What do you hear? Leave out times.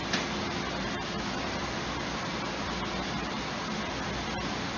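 Bauer model 333 gas-fired peanut drum roaster running with its burners lit: a steady rushing noise from the gas/air mix blower and burner flames.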